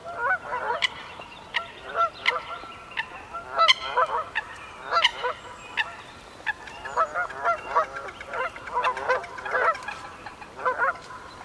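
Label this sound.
goose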